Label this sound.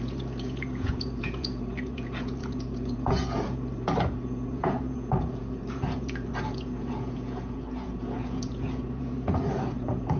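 stirring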